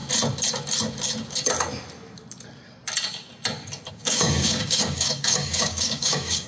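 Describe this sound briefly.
Socket ratchet clicking in quick, even runs as the nut on a new track rod end's ball joint is tightened.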